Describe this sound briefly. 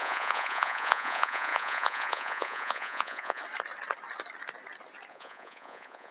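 Large audience applauding in a hangar.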